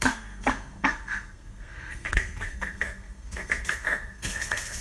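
Light clicking and tapping of a cat wand toy being waved and knocked about: a few sharp taps in the first second, then a quicker run of rattly clicks near the end.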